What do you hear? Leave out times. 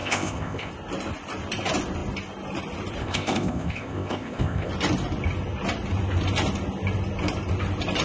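Daleem (haleem) mixing machine running: a steady motor hum.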